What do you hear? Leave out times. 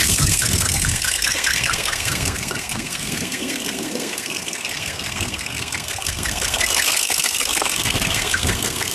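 Rapid, even, buzzing flutter of a small electric RC ornithopter's flapping wings and geared drive, under strong wind buffeting the microphone.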